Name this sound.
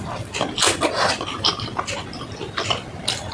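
chewing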